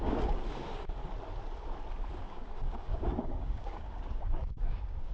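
Steady wind and water noise on a small boat at sea, with two short louder noises about a third of a second and three seconds in.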